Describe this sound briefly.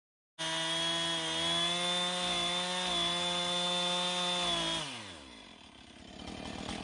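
Gas chainsaw cutting into a straw bale wall at full throttle.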